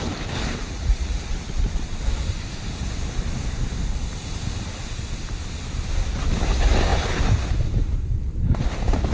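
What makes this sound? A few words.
skis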